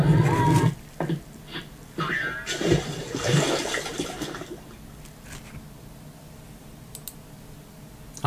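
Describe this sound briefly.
Soundtrack of a promo intro.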